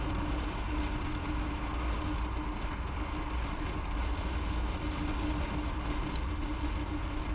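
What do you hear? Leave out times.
Motorcycle riding at a steady speed: one steady engine drone under loud, continuous low rumble.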